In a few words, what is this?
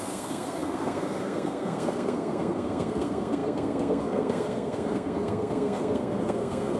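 freight train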